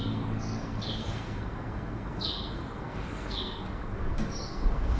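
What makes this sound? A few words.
bird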